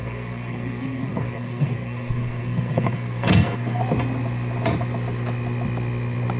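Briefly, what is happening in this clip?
Steady low electrical hum on an old home-video recording.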